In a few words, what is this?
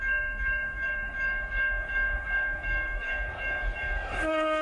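freight train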